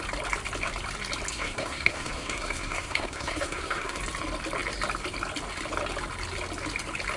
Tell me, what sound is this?
Village foutain-1
A village foutain well nearby. Distant voices of children. A car drives by.
ambiance, field-recording, spring, village-fountain, village-noises